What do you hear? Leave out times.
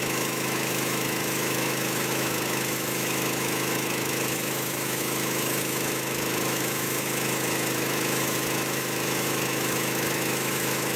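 Pressure washer running steadily, its high-pressure jet hissing hard against wet slate paving stones as the wand sweeps across them.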